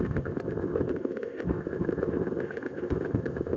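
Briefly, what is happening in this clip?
Underwater sound of a scuba diver breathing through a regulator.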